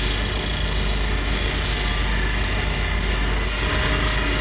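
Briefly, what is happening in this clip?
Lathe running steadily while a hand-held drill bit scrapes inside the mouthpiece bore of a spinning acrylic duck call, opening it up: a steady high hiss of cutting over the motor's hum.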